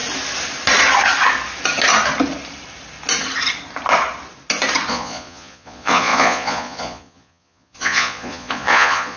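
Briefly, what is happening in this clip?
A steel spoon scraping and turning marinated chicken pieces in a non-stick kadai, stir-fried over a high gas flame, with the pan sizzling underneath. The strokes come irregularly.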